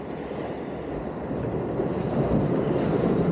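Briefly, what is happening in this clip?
Sea surf washing against the concrete tetrapods of a breakwater, mixed with wind rumbling on the microphone.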